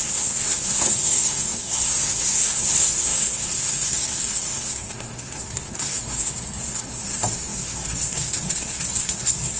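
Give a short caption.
Vegetables, egg and glass noodles sizzling in a non-stick frying pan as they are stir-fried with a plastic spatula.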